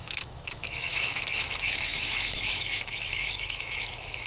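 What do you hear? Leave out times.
Fishing reel being cranked.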